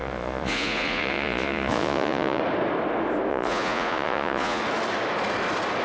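Gunshots: four sharp reports about a second or two apart, each followed by a long echo in the large station hall over a constant din.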